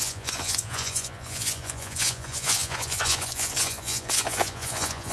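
Knife scraping the scales off a whole hilsa fish: quick, irregular rasping strokes, several a second, over a steady low hum.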